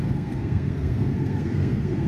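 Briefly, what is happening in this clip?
Cabin noise inside a Boeing 787-8 Dreamliner climbing after takeoff: a steady, deep roar of engines and airflow, with a faint steady tone above it.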